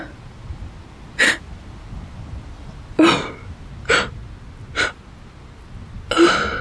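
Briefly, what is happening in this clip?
A woman weeping: seven short, catching sobbing breaths.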